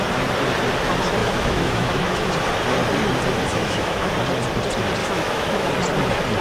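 Steady, even water-like rushing noise used as a masking bed, with faint sped-up spoken affirmations layered beneath it.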